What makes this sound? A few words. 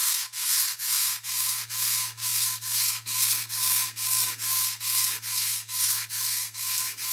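sanding block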